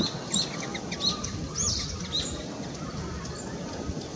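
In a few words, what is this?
bird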